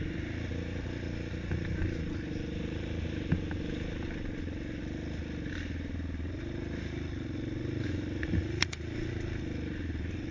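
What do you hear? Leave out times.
Quad (ATV) engine running steadily while riding a rough trail, with several sharp knocks and clatter scattered through it.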